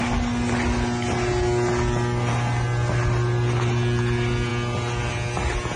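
Steady low electrical mains hum, with faint footsteps on a concrete floor.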